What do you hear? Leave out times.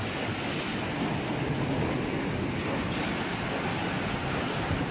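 ZCU-30 diesel-electric locomotive approaching with its engine drone growing steadily louder.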